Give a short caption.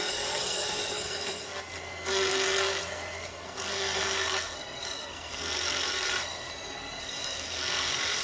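Wood lathe spinning a holly pen blank while a turning tool cuts it: a steady motor hum under a hissing scrape of the cutting that swells and fades in strokes.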